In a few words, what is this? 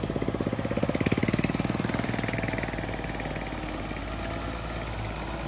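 excavator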